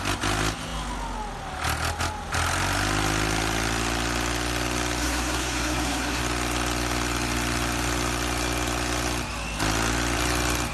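Tractor engine running steadily at a low, even pitch, with a short break about nine seconds in. A steady high tone starts just before the end.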